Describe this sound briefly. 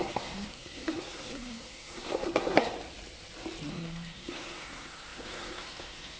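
Wooden spatula stirring and scraping coconut-coated vegetables in a nonstick pan, with scattered clicks of the spatula against the pan over a faint sizzle from the heat.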